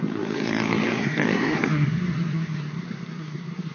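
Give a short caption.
Motocross dirt bike engine revving as the bike rides round the track.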